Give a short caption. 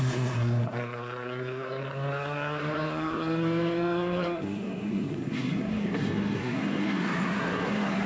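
Mini Cooper S rally car's turbocharged four-cylinder engine driven hard on a stage, its note rising and falling again and again as it accelerates, shifts and brakes for corners.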